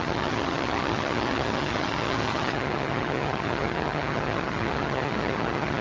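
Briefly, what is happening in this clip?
Steady rushing outdoor noise of wind and running water.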